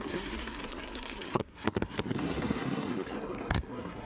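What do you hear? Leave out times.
Aerial fireworks, rockets and shell bursts, going off without a break: a dense crackling din packed with sharp bangs close together, with only short lulls now and then.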